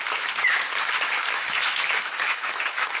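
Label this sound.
applause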